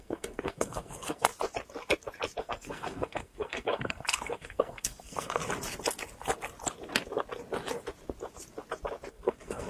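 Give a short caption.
Close-miked biting and chewing of deep-fried wheat gluten skewers: a dense run of crisp crunches and crackles as the crust breaks. The gluten was fried a little too long, which makes it extra crunchy.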